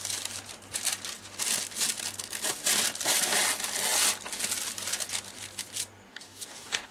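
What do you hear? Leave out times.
Thin waxy deli paper and copy paper crinkling and rustling as they are handled and the deli paper is peeled away from the copy paper.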